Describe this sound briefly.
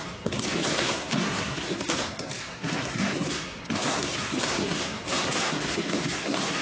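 Sustained small-arms fire.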